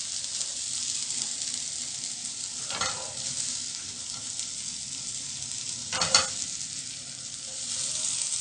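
Sausage slices and bell peppers sizzling in a hot frying pan while a slotted spatula scrapes them out of the pan, with louder scrapes about three and six and a half seconds in. The sizzling cuts off suddenly near the end.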